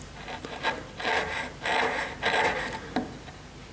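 A sharp wood chisel pushed by hand, paring into the corners of a notch in a hardwood block: about five short slicing strokes half a second or so apart, ending about a second before the end. This is the clean-up paring that leaves the recess flat and crisp.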